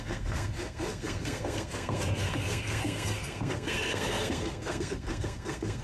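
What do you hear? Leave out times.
Boar-bristle shaving brush working shaving-soap lather onto a stubbled face: faint, continuous bristly rubbing.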